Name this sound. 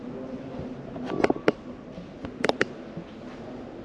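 clicks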